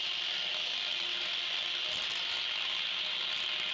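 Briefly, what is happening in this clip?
Large circular sawmill blade cutting lengthwise through an ash log with a loud, steady, high whine.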